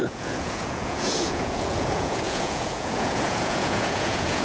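Sea surf churning and breaking against the rocks below, a steady rush of water, with gusty wind buffeting the microphone.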